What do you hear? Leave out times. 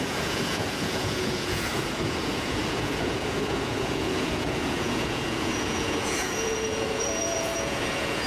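Kotoden (Takamatsu-Kotohira Electric Railroad) electric train pulling into the platform, its wheels rumbling and clattering over the rails and growing louder.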